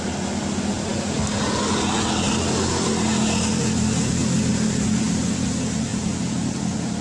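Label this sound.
engine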